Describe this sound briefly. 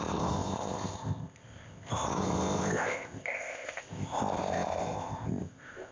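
A man snoring.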